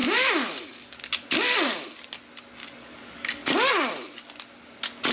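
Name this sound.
power tool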